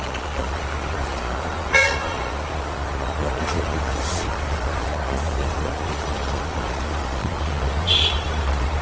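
A short car horn toot about two seconds in, over a steady low rumble of street traffic; a brief high chirp sounds near the end.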